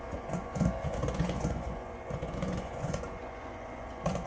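Electric hand mixer running, its beaters whipping cream in a stainless steel bowl: a steady motor hum with irregular rattles and knocks, loudest about a second in, and a sharp click near the end.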